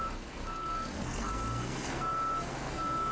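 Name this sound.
dump truck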